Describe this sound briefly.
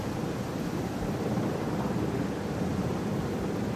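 Sikorsky VH-3D Sea King helicopter's twin turbines and main rotor running steadily as it hovers low over the lawn.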